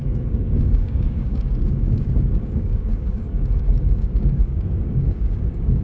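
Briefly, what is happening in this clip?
A car driving steadily along a paved road: a constant low rumble of road and engine noise.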